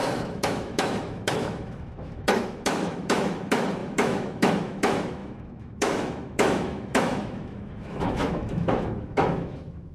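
Hammer striking the steel of a Little Giant elevator section: sharp, ringing metal clangs in quick runs of about two to three blows a second, with a short pause about nine and a half seconds in, as a bracket is beaten loose.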